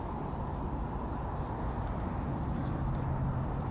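Steady rush of road traffic crossing a bridge, with a low hum that grows stronger about halfway through.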